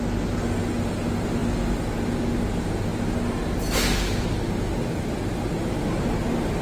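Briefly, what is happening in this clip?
Metro train standing at an underground platform with its doors open, its equipment and the station giving a steady hum with a low tone that comes and goes.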